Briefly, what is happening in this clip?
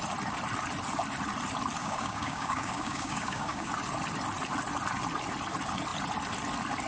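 Stream water rushing over rocks: a steady, unbroken rush of water with no pauses.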